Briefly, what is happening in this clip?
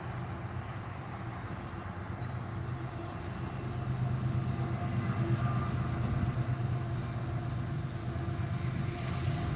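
Freight train of double-stack container cars rolling past.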